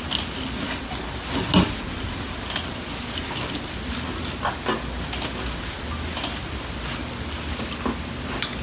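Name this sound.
clicks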